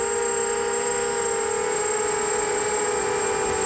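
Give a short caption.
Brushless motors and propellers of a 250-size FPV quadcopter whining steadily in flight, heard through its onboard camera, the pitch wavering a little with throttle, with a constant high whistle above.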